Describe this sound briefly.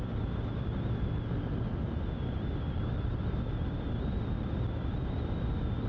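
Steady wind rush over the microphone mixed with the engine of a 150 cc motorcycle at highway cruising speed, with a faint steady high whine.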